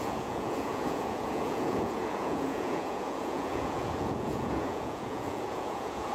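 Passenger train running at speed past a station platform: a steady, loud rumble of coaches and wheels on the rails.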